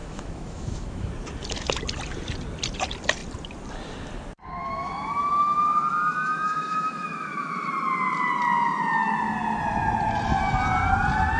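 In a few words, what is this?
siren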